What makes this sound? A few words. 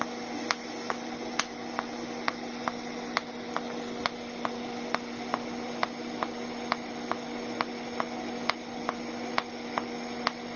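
TIG welder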